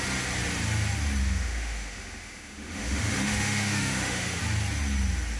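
Ford F-150's turbocharged engine revved twice in park, the revs rising to about 3,000 rpm and dropping back between, heard from inside the cab. It runs smoothly, with no skipping from the cylinder 6 misfire being traced.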